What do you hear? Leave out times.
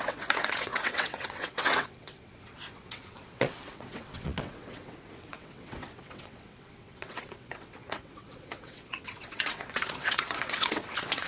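Crinkling and rustling of a plastic treat pouch being handled and opened, coming in bursts with short quieter gaps.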